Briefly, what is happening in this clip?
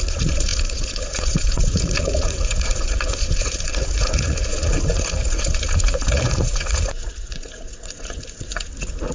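Water moving around an underwater camera: a dense low rumble and sloshing with scattered sharp clicks.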